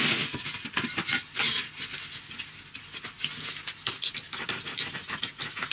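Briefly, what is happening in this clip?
Several loud rubbing strokes on wood.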